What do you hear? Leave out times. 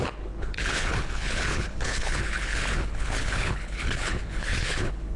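Close-up crunching and chewing of chunks of frozen coloured shaved ice, a dense run of crisp crackling crunches.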